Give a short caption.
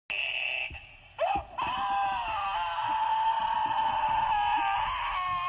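A dog's short, rising whimpering yelps.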